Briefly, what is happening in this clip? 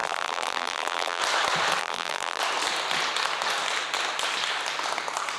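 Audience applauding.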